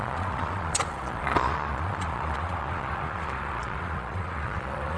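Rubber vacuum hose being handled and pushed onto a plastic tee fitting in an engine bay, with two light clicks about a second and a second in, over a steady shop hum.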